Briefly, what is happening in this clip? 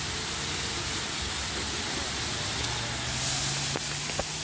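Artificial waterfall pouring down a steep rock-faced wall: a steady rushing hiss of falling water.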